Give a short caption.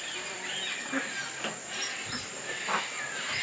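Black cockatoos calling from the trees in a series of short sweeping calls, over a steady high-pitched hum of insects.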